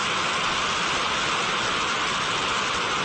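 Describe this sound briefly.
Ares I five-segment solid rocket booster in a static test firing, mid-burn, its exhaust making a loud, steady rushing noise that does not change.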